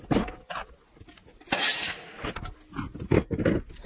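A heavy pressure-treated wooden post being handled on a plywood subfloor: a few dull knocks as it is tipped and set upright, with a brief scrape near the middle.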